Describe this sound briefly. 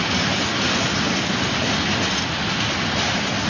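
Freight train rolling steadily past, a continuous noise of steel wagon wheels running on the rails.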